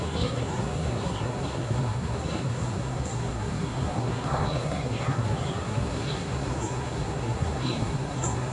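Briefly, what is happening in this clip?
Outdoor backyard ambience: a steady low background rumble with scattered short, high bird chirps and calls throughout.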